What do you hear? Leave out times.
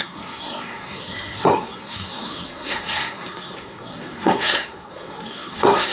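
Kitchen knife cutting raw meat on a wooden cutting board: about ten sharp knocks of the blade hitting the board, irregularly spaced with quiet gaps between.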